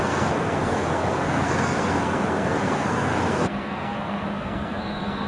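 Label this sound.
car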